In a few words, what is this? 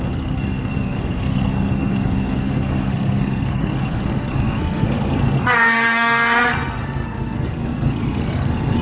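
diesel locomotive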